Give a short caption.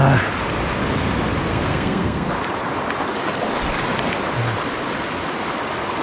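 Ocean waves washing and surging over shoreline rocks, with wind buffeting the microphone.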